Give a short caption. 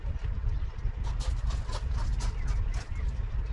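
Van doors and parcels being handled: a run of knocks and clicks over a low rumble of wind on the camera microphone.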